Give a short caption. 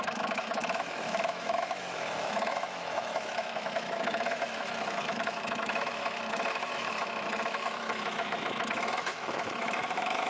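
Vespa PX scooter's two-stroke single-cylinder engine running under way.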